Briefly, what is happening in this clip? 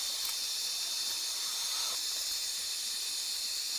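Paintbrush dabbing and stroking thick blue paint onto a cast-iron engineer's vice: faint soft brushing sounds at irregular intervals over a steady high hiss.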